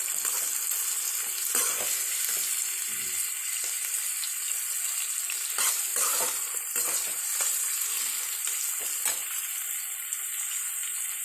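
Chopped onions sizzling in hot oil in a metal kadhai, with the occasional scrape and click of a perforated metal spatula stirring them against the pan. The onions are slowly frying toward pink-golden.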